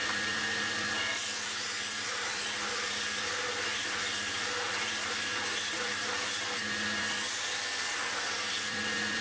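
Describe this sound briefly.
Belt grinder running steadily while a steel knife blade forged from old railway rail is ground on its belt, the grinding noise swelling and easing as the blade is worked.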